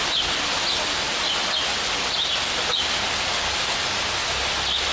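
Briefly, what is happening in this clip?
Steady rain falling on tree leaves, an even hiss.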